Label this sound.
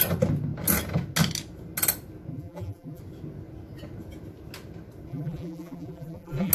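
ratchet wrench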